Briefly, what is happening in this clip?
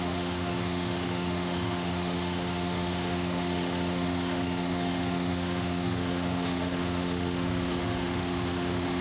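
A vehicle engine running steadily, its hum holding one pitch throughout.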